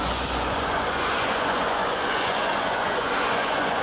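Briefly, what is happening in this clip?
SU46 diesel locomotive hauling a passenger train, approaching with a low engine rumble.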